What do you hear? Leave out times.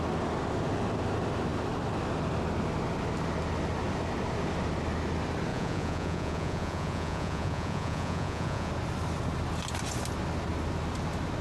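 Steady road and engine noise heard inside a car cruising at motorway speed: a constant low drone of tyres and engine.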